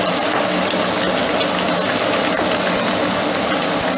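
Diced aubergine, celery, onion, tomato and olives sizzling steadily in a frying pan, with scattered small crackles as the caponata cooks down.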